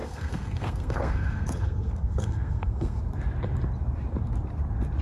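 Footsteps on a dry, rocky creek bed of limestone and gravel, irregular steps over a low steady rumble, with one sharper knock near the end.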